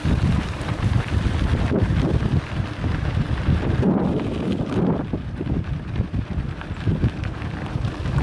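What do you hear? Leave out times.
Wind buffeting the microphone of a camera on a moving mountain bike, over a steady crunch of knobby tyres rolling on a loose gravel road.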